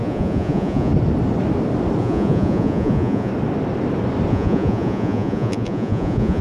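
Wind rushing over the microphone on top of the steady wash of surf breaking on the beach. Two brief high chirps come about five and a half seconds in.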